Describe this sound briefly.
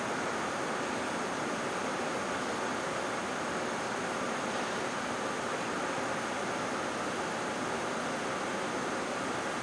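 Steady, even hiss with a faint steady hum under it, unchanging throughout.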